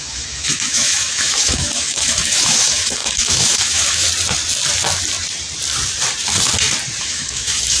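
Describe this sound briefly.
Woven plastic tarp crinkling and rustling under kittens' paws as they scramble and play on it, in faint irregular crackles.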